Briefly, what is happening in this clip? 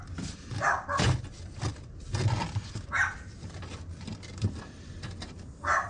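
A dog barking repeatedly in short bursts.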